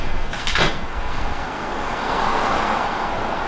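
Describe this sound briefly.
Short hiss of air from a dial-gauge tyre inflator held on a wheel's valve.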